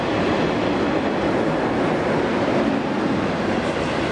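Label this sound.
passenger train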